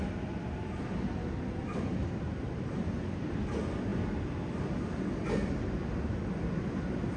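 NSW 86 class electric locomotive 8649 rolling slowly in along the platform, a steady low rumble and hum with a sharp clack about every two seconds from its wheels over the rail joints.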